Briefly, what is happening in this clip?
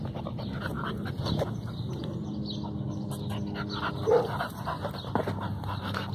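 Boxer–pit bull mix dog panting hard, open-mouthed, on a walk.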